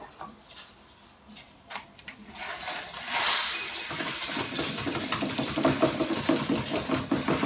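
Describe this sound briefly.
Rustling and crinkling as a packet and plastic bag of dried comfrey root are handled and opened.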